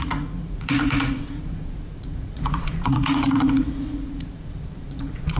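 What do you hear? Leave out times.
Typing on a computer keyboard: short bursts of rapid keystrokes with pauses between, as numbers and a spreadsheet formula are keyed in.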